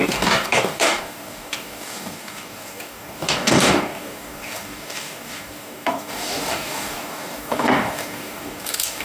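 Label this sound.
parchment paper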